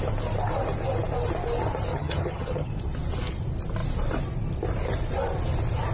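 Wire whisk beating a thick flour-and-egg batter in a stainless steel bowl: a steady soft stirring noise with faint light clicks of the wires against the metal.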